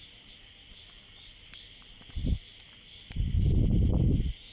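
A kitchen knife cutting through soft white sandwich bread onto a ceramic plate: a short scrape about halfway through, then a longer sawing scrape about a second later. Crickets chirp steadily in the background.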